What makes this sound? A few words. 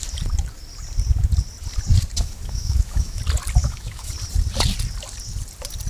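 wind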